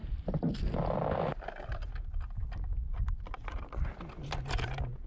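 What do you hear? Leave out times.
Handling noises in an aluminium canoe: scattered clicks and knocks on the hull and rustling of the landing net as a bass is lifted out and clipped onto a hanging fish scale.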